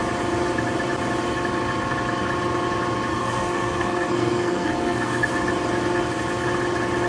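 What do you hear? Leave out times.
Wood lathe motor running steadily with a hum of several tones.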